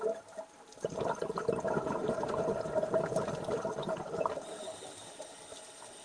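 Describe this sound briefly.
Scuba diver breathing through a regulator underwater.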